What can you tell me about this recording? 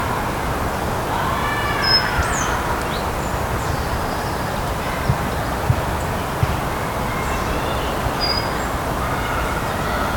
Soundscapes > Nature
Urban Ambience Recording in collab with Narcís Monturiol Institute, Barcelona, March 2025. Using a Zoom H-1 Recorder.
Tudo, Bird